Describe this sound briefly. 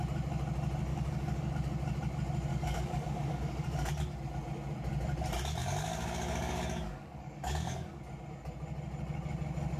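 Mitsubishi 4D31 four-cylinder diesel engine of a cargo boat running steadily.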